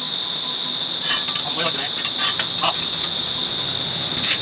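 Light metal clinks and knocks, about five in all, as the steel tines of a rotary tiller are shifted on a concrete floor, over a steady high-pitched chirring drone.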